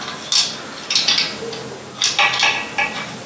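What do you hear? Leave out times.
Metal parts of a floor wine corker clanking and rattling as they are handled and fitted together to attach its leg.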